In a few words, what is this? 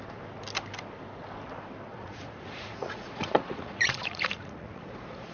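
kayak gear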